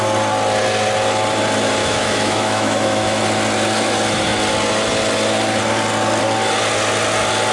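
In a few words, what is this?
leaf blower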